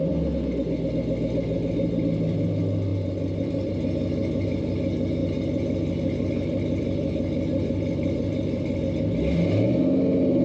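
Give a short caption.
LS V8 in a C3 Corvette, on a Thrush and Flowmaster exhaust with an H-pipe and 2½-inch pipes, idling while it warms up from a cold start.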